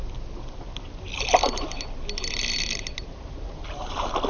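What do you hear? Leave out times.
Short, scattered spells of scraping and whirring as a spinning reel is wound and fishing gear is handled, over a steady low rumble.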